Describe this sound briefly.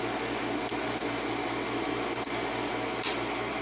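Small metal clicks and clinks from a pin-tumbler padlock being handled and taken apart with tools.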